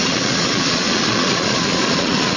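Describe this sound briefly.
Steam traction engines working under load as they haul a heavy locomotive on a low-loader trailer, passing close by with a loud, steady hiss of steam over their running.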